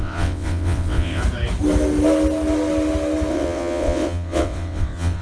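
Steam locomotive's chime whistle blowing one long, steady blast of several notes at once, lasting about three seconds and starting about one and a half seconds in, over a low rumble.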